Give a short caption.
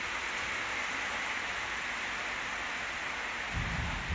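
Heavy rain pouring steadily.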